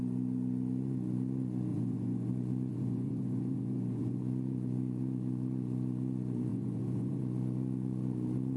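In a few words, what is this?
motorcycle engine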